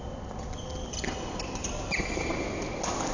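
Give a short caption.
Badminton rally: a few sharp racket strikes on the shuttlecock.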